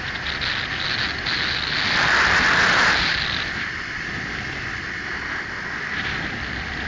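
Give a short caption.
Wind rushing over the microphone of a Yamaha TW200 motorcycle riding at road speed, with the engine running underneath.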